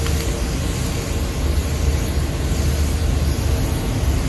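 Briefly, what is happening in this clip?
Aerosol spray paint can hissing steadily as paint is sprayed onto a bus body panel.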